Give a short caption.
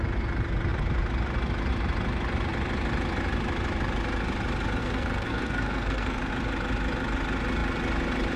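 GAZelle Next bus engine idling steadily.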